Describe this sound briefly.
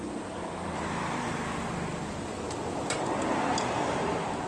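A passing road vehicle swells up and fades away.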